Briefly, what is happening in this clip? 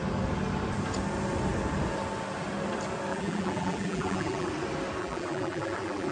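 Tractor engine running steadily, a constant drone with no change in speed.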